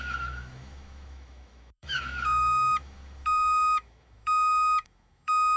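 Garbage truck engine rumbling with a brief squeal near the start and again about one and a half seconds in. From about two and a half seconds in, its reversing alarm beeps steadily about once a second as it backs up.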